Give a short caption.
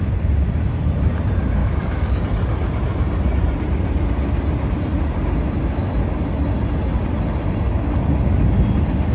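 Freight train passing close by: a loud, steady low rumble of diesel locomotives and rolling cars.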